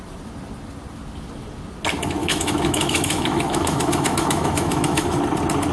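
Live-steam oscillating (wobbler) model steam engine starting up suddenly about one and a half seconds in. It then runs at speed with a rapid, even clatter of exhaust chuffs and ticks over a steady hum.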